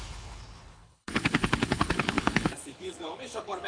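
A fading swish, a brief gap, then about a second and a half of rapid, even helicopter rotor chop, about a dozen pulses a second. A man starts speaking near the end.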